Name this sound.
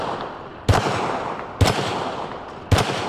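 gunshot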